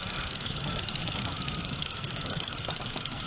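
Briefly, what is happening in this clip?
Spinning reel being cranked steadily while reeling in a hooked squid, its gears giving a fine, rapid ticking whir.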